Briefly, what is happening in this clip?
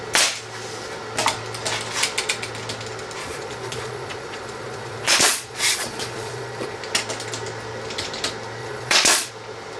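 Pneumatic air stapler firing staples into a glued plywood panel.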